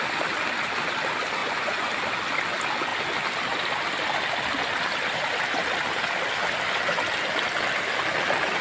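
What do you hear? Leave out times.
Muddy rainwater runoff rushing steadily along a small channel through grass, a continuous running-water sound.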